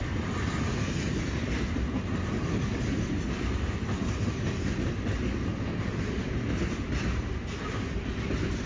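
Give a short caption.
Loaded trash-container freight cars rolling past close by: a loud, steady rumble of steel wheels on rail.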